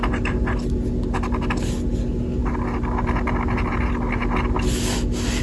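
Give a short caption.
Soft-core Faber-Castell Black Edition coloured pencil rubbing on paper in small circular blending strokes. The scratching is faint and comes in short runs with pauses, over a steady low hum.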